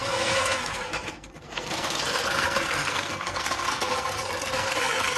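Loud, rapid mechanical clatter from a machine, a dense run of fast clicks over a steady hum, easing briefly about one and a half seconds in, then running on and stopping abruptly near the end.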